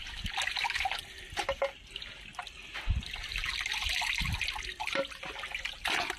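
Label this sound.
water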